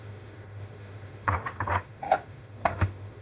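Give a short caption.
Dishes being washed at a kitchen sink: scattered clinks and knocks of dishes and a pan being handled, with spells of running water, over a steady hum.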